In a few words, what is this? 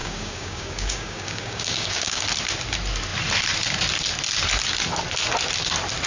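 plastic wrapping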